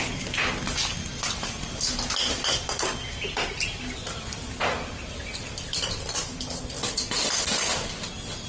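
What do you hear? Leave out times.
A kitten batting small objects around a tiled floor.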